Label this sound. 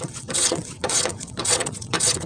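ratchet wrench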